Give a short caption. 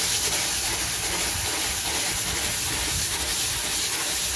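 Single-disc rotary scrubbing machine running over wet brick pavers, scrubbing lichen off the stones.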